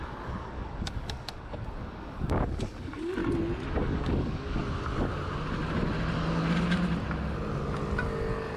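City road traffic and wind rumbling on the microphone of a slow-moving electric scooter, with scattered clicks and a few short steady hums.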